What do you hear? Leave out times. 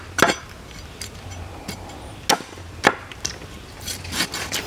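A broad cleaver scraping the scales off a whole red fish on a wooden board.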